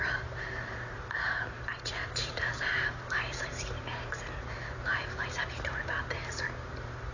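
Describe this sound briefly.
A girl whispering close to the microphone, one long stretch of soft speech full of sharp hissing s-sounds, over a steady low hum.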